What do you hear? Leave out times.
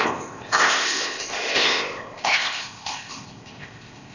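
Metal ceiling fans being knocked about and broken on a hard floor among shattered glass: repeated clattering crashes, scraping and clinking of metal and glass.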